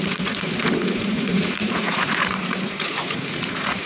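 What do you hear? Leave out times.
Wood campfire crackling with sharp pops, with food sizzling on a wire grill grate over the flames.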